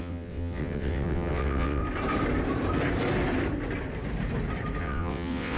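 A 1997 KONE passenger lift running, heard from inside the car: a mechanical noise that starts abruptly, swells about three seconds in, and stops near the end.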